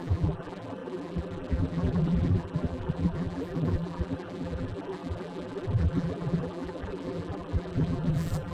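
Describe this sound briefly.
Steady rushing air noise, like a room fan.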